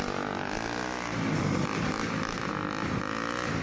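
Trail motorcycle engines running on the move, the engine note climbing and dropping again several times as the bike accelerates through the gears.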